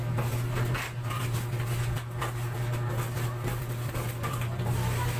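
Black plastic packaging wrap crinkling and rustling as it is cut with scissors and pulled off a cardboard box, a dense run of crackles over a steady low hum.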